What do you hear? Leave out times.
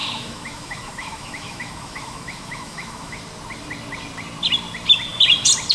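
Cucak cungkok singing.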